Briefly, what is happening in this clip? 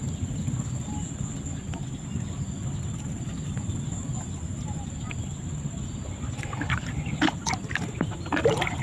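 Water splashing and dripping as a fishing net is handled in shallow paddy water. It is faint and steady for most of the stretch.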